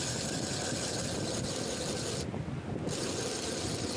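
Hand ice auger drilling through ice, its blades giving a steady scraping grind that breaks off briefly about two and a half seconds in, then resumes.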